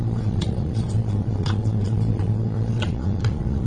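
Crisp crunching of fried silkworm pupae being chewed: irregular sharp crackles about every half second, over a steady low hum.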